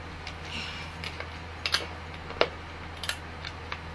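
Light, irregular clicks and taps of hard plastic and metal office chair parts being handled and fitted together during assembly, with a brief rustle early on, over a steady low hum.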